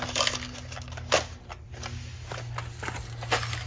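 Cardboard boxes and a clear plastic package rustling and clicking as they are pulled from a shelf and handled, with scattered light clicks and one sharper click about one and a half seconds in. A steady low hum runs underneath.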